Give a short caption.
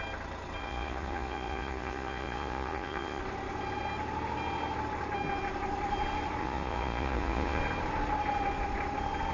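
Quest Kodiak 100's Pratt & Whitney PT6A-34 turboprop engine running on the ground, a steady whine that wavers gently up and down over a low rumble.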